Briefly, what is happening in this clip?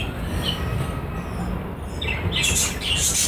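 Budgerigars chirping.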